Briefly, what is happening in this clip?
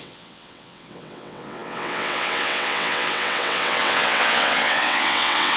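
Oxyacetylene torch flame hissing as it heats a small cast iron piston ring.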